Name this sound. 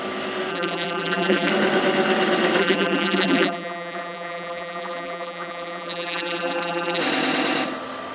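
wood lathe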